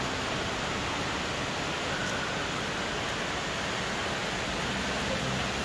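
Steady rushing din of a large indoor waterpark: falling and splashing water from the slides and play structures mixed with the noise of the crowd, even and unbroken throughout.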